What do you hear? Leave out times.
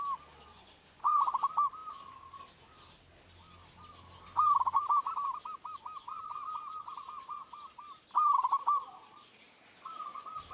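Local zebra dove (perkutut) singing in full voice.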